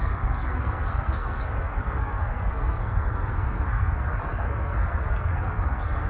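Steady outdoor background rush with a fluctuating low rumble, and one brief high bird chirp about one and a half seconds in.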